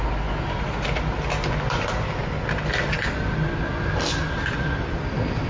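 Small plastic bicycle reflector pieces being handled and set down on fabric over a table: a scatter of light clicks and taps over a low steady hum, starting after a moment of silence.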